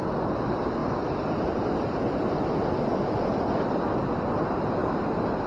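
Steady rushing of water at a creek waterfall.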